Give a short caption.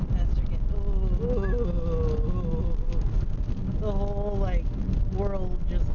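Steady low road and engine rumble inside a moving car's cabin, with voices talking over it.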